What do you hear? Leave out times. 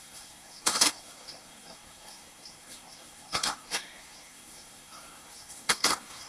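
Metal spoon clinking and scraping against a plate in scattered sharp clicks.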